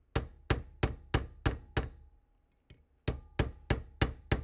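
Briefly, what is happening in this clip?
Hammer striking a steel punch to cold-bend a steel bar clamped in a vise.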